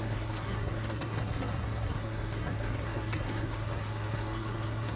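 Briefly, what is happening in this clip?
Zero-turn mower engine running steadily at constant speed, an even low hum.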